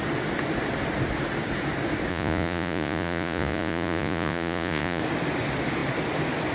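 Steady rushing of running water from a stream, with one faint click about four and a half seconds in.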